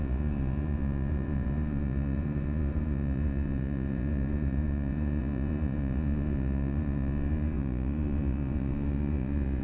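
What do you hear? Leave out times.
Steady cabin noise inside an Airbus A320-200: the constant drone of jet engines and airflow, with a low steady hum and fainter higher whining tones, unchanging throughout.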